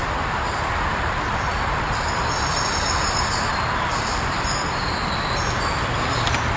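Insects chirping, high-pitched, most clearly through the middle, over a steady low outdoor rumble.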